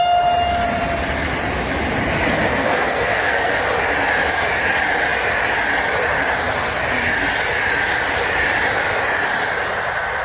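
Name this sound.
train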